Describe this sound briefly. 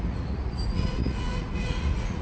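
Passenger train starting slowly behind a VL10 two-section electric locomotive: its wheels squeal in thin high tones that come and go over a steady low rumble.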